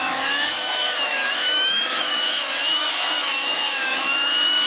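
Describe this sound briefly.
Radio-controlled model helicopters flying, their engines and rotors whining continuously, the pitch rising and falling over and over as they throttle and manoeuvre.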